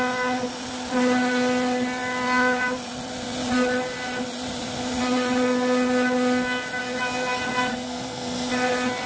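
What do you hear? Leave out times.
CNC router spindle running steadily while it carves wood, with a pitched whine over a hiss.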